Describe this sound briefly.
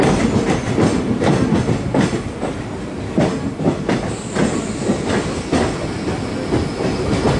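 Train wheels clattering over rail joints and points in a fast, irregular clickety-clack, heard from the open doorway of the moving train. High wheel squeals come in now and then.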